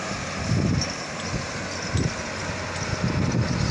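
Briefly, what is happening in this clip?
Heavy quarry machinery working at a distance.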